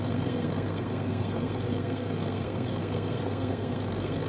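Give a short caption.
Low, steady electrical hum under a faint hiss: room tone, with no distinct sounds standing out.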